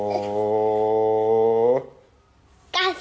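A low, steady hum held for about two seconds, then cut off. After a short silence, a young child's high voice comes in near the end, drawn out and rising and falling in pitch.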